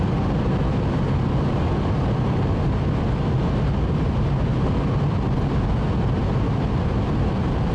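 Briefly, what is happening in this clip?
Cabin noise of a Porsche 911 GTS cruising at autobahn speed: a steady flat-six engine drone blended with tyre and wind noise, holding level with no gear changes or revving.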